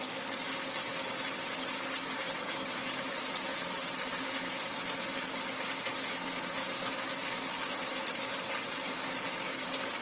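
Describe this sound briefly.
Cabbage and carrots sizzling as they sauté in a wide pan, stirred and turned with a wooden spoon, with a few short clicks of the spoon against the pan. A low steady hum runs beneath the sizzle.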